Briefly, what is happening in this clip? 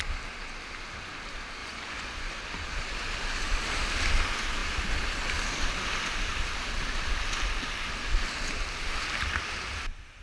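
River rapids rushing around a whitewater kayak.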